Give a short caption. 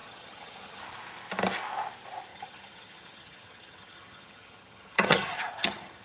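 Meat chunks sizzling in a frying pan as they are browned, with a steady hiss.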